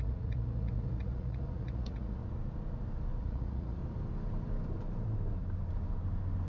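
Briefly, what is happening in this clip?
Fiat Ducato's 2.3-litre four-cylinder turbodiesel pulling hard under full acceleration, heard from inside the cab with road and wind noise. The engine note climbs.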